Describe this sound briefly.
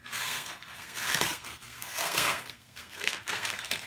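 Crumpled newspaper packing rustling and crinkling in irregular bursts as it is pulled out of a cardboard box.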